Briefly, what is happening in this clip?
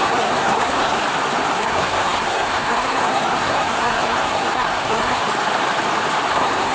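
Shallow mountain trout stream running over rocks, a steady rush and babble of flowing water.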